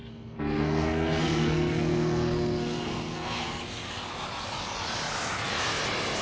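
Small propeller aircraft's engine running with a rushing noise. The engine hum fades about halfway through, leaving a steady rushing.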